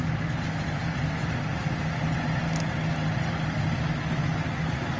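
Engines of slow-moving parade vehicles running at low speed, a steady low drone with no revving.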